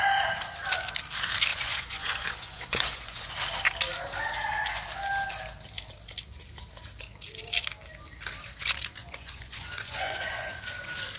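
Dry leaf litter crackling and rustling in sharp clicks, with a drawn-out pitched animal call heard three times: near the start, about four and a half seconds in, and near the end.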